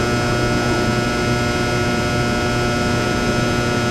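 Steady electrical mains hum, a buzz made of many fixed tones that does not change, with a short low bump near the end.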